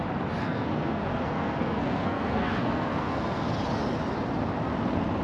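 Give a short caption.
City traffic on a cobbled road.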